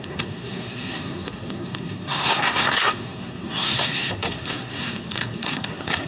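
Pages of a lined paper notebook rustling and flapping as they are turned and handled by hand, loudest about two and a half seconds in, with a few light taps near the end.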